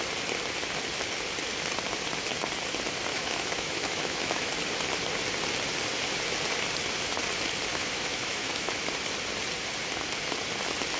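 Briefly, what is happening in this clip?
Steady rain falling on a surface, an even hiss with many close drops ticking.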